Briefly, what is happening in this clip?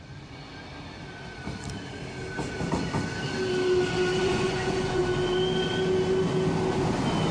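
A euregiobahn DB Class 643 Talent diesel multiple unit pulling into a station.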